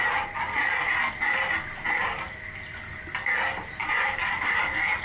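Metal teaspoon stirring rice milk in a small saucepan as it warms over low heat, scraping and swishing against the pan in quick repeated strokes, about two or three a second, with a short lull in the middle.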